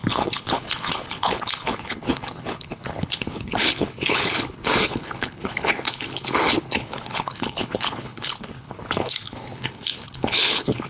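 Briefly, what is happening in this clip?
Close-miked eating sounds of a person biting and chewing glazed meat on the bone: irregular wet smacks and sharp crunchy clicks, coming in clusters.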